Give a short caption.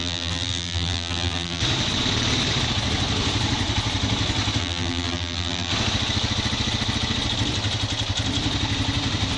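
ATV engine running steadily at low speed, with a single-cylinder Honda Rancher 420 in the mix.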